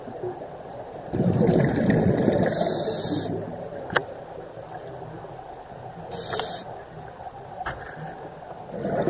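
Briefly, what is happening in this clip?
Scuba diver breathing through a regulator underwater.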